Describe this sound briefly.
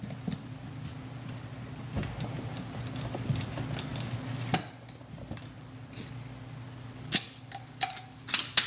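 Clicks, knocks and clatter of a plastic dishwasher pump-and-motor assembly being handled and fitted into the machine's base, irregular, with a few louder knocks. A low steady hum runs underneath.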